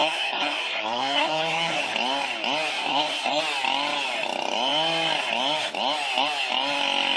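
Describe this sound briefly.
Two-stroke chainsaw working on a felled tree trunk, its engine pitch rising and sagging over and over as it labours in the cut.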